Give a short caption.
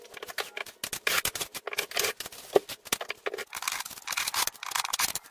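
A metal drywall knife scraping and slapping setting-type joint compound, in quick irregular strokes, as the mud is loaded from a metal mud pan and worked into the ceiling seams.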